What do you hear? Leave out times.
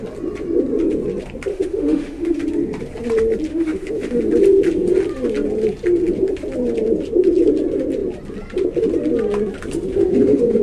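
A flock of pouter pigeons cooing all at once: a dense, continuous chorus of overlapping low coos.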